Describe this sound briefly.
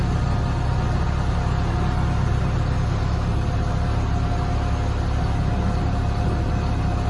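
Tadano GR300XL-1 rough-terrain crane's Cummins QSB5.9 turbocharged diesel engine running steadily.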